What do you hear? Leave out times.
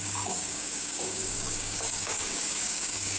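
Chopped mixed vegetables frying in oil in a kadai with a steady sizzle, while a wooden spatula stirs them.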